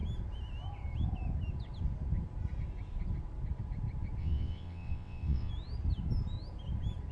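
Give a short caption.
Bulbul singing: two phrases of quick, rising and falling whistled notes.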